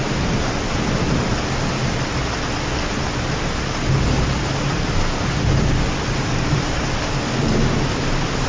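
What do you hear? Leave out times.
Steady city rain falling, with distant thunder.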